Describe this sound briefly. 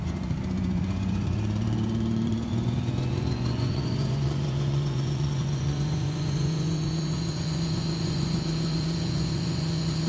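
A diesel pulling tractor at full power, dragging a weight-transfer sled down the track with its engine running loud and steady.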